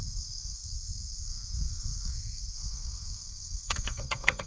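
Crickets chirping in a steady high-pitched drone over a low rumble of wind on the microphone. About four seconds in, the drone stops and a quick run of sharp clicks follows.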